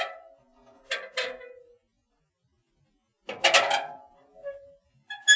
Sound effects > Other mechanisms, engines, machines
Metallic Squeeks
a series of metallic scrapes
squeak, metallic, scrape